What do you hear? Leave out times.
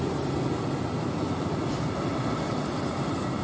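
Long freight train of Eccobox open wagons rolling past, their wheels running steadily on the rails.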